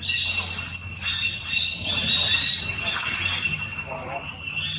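Insects trilling steadily and high-pitched in the background, with a few faint clicks and one brief louder noise about three seconds in.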